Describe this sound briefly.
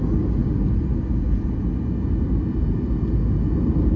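Cabin noise of a Boeing 737-800 taxiing: a steady low rumble from its CFM56 engines at taxi power and its wheels on the taxiway.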